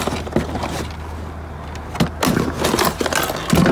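Hard plastic storage bins in a small fibreglass hatch being handled: a series of sharp clicks and knocks with small rattles, the loudest about two and a half seconds in, after a short pause.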